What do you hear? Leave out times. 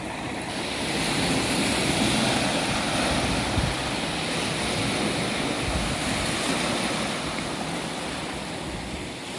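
Sea waves washing in over a rocky shore.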